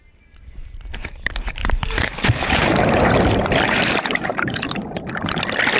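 Wind rushing over an action camera's microphone, growing louder during a cliff jump's fall, then a sharp smack as the jumper hits the lake about two and a half seconds in. After it comes loud, muffled underwater churning and bubbling as he goes under.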